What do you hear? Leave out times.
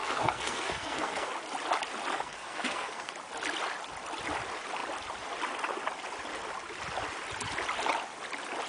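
Lake water lapping and splashing in small waves, a steady wash full of little splashes.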